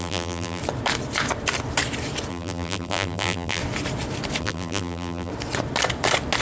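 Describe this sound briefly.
A deck of tarot cards being shuffled by hand: a run of quick, irregular card clicks and slaps.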